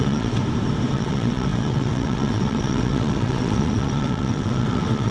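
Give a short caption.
Inside a Schempp-Hirth Cirrus sailplane's cockpit during an aerotow takeoff.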